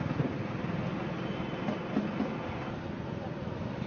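Street traffic ambience: a vehicle engine running steadily, with people's voices in the background and a few brief ticks about halfway through.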